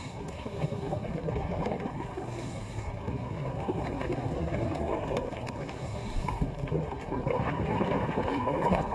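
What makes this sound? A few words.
scuba bubbles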